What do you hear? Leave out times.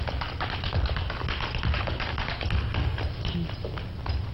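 Tap shoes on a stage floor: a tap-dance routine of fast, sharp taps, heard in an old black-and-white television recording with a dull, muffled top end.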